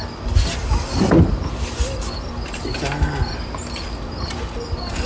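Dishes and food being handled at a glass-topped table: two sharp knocks, about a second in and again near the end, with a few softer clicks between. Faint high chirps repeat in the background.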